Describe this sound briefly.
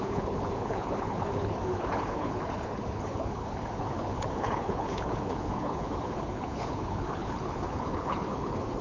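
Steady low rumble of seashore ambience at a rocky shoreline.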